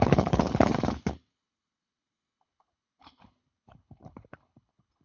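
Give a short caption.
Metal hand tools working on the engine's clutch and flywheel bolts.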